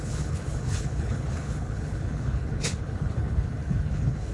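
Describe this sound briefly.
Steady low rumble of a CRH high-speed train rolling slowly over station tracks as it arrives, heard from inside the carriage.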